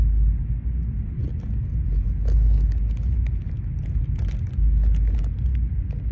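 Wind buffeting the phone's microphone: a loud low rumble that swells and drops in irregular gusts. A few faint crinkles of snack bags being handled come through over it.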